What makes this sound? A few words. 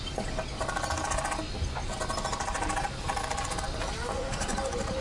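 scissors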